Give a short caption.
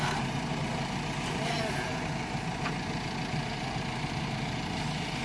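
JCB backhoe loaders' diesel engines running steadily.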